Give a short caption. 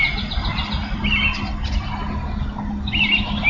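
Songbirds singing in a dense, overlapping chorus of short chirps and trills, over a steady low hum.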